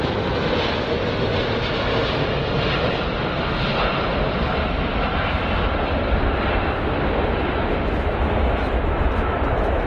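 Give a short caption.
Four turbofan engines of a Boeing 747-200 (VC-25A) on landing approach: a steady low jet rumble with a high engine whine that slowly falls in pitch as the jet comes past.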